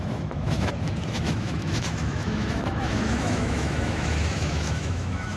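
City street ambience: steady traffic rumble from the road alongside, with faint voices of passers-by and a few scattered ticks and knocks.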